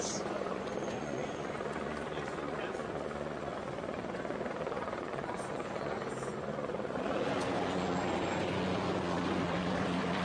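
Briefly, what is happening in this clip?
Steady drone of a hovering helicopter, mixed with indistinct voices, the drone's pitch pattern shifting a couple of times.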